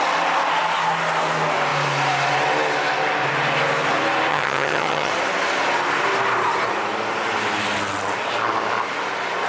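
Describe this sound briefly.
Several road cars driving past on a race track one after another, engines running hard, their pitch rising and falling as they accelerate and lift through the corners.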